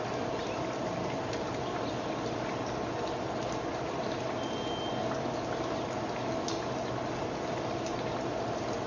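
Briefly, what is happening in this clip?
Steady running and splashing water, an unbroken wash of sound with small drip-like ticks.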